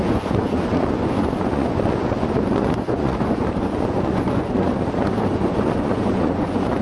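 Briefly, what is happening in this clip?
Steady wind rushing over the microphone of a camera mounted on a moving vehicle's bonnet, mixed with the vehicle's road and engine noise.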